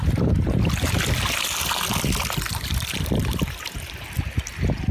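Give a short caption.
River water sloshing and splashing around people wading through it, with irregular gusts of wind buffeting the microphone.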